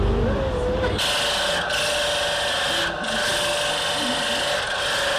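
A bare electric motor driving a grinding wheel, with a workpiece held against it: a steady, hissing grind over a steady motor whine, starting about half a second in and easing off for a moment around the middle. Children's voices come just before it.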